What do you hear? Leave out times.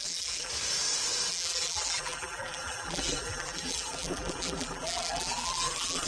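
Hydraulic rescue tool forcing a car's door off its hinges, with a running pump unit underneath and irregular creaking and cracking of bending metal.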